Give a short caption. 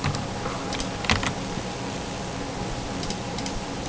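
A few scattered computer keyboard keystrokes and clicks, each short and sharp, over a steady faint hum.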